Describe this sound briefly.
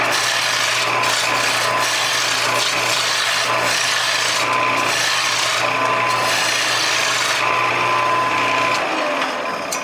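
Wood lathe spinning a maple blank while a hand-held turning tool cuts it, a steady scraping shave over the low hum of the lathe, as the blank is turned down to about 2 inches.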